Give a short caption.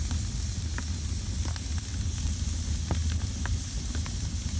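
Split firewood burning in an open wood stove firebox.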